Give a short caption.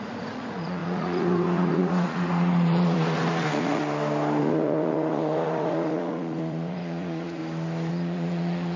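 Cars lapping a road course, their engines running hard and passing by in turn, the engine notes rising and falling as they accelerate and lift.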